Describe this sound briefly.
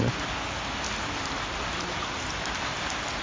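Steady rain falling, with individual drops ticking close by now and then.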